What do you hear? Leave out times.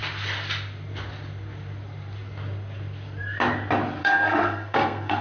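Metal spoon stirring in an aluminium cooking pot: a quiet start.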